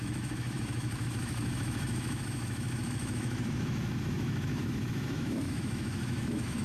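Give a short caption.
Ducati L-twin motorcycles idling steadily together, no revving, the nearest a 1199 Panigale S with its Superquadro twin.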